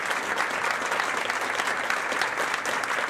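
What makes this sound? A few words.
applause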